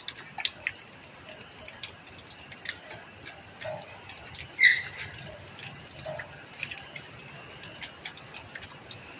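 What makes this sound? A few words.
ticks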